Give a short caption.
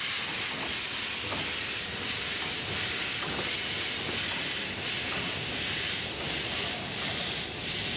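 Narrow-gauge 2-10-2 tank steam locomotive 99 7235 starting away with its cylinder drain cocks open: a loud hiss of steam from the cylinders with exhaust chuffs.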